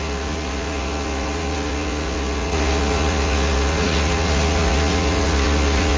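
Steady electrical mains hum from the church sound system, a low buzz with many even overtones, stepping up slightly in loudness about two and a half seconds in. A faint knock about three and a half seconds in.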